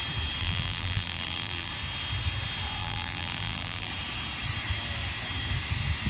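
Steady hiss of gas rushing from a pressurised cylinder through a hose into a weather balloon being filled, with a thin steady whistle over it. Wind buffets the microphone with low, uneven rumbles.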